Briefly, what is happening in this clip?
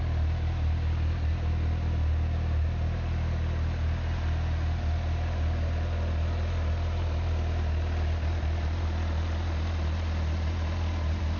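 Honda CBF1000's inline-four engine idling steadily.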